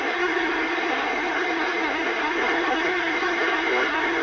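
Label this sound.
CB radio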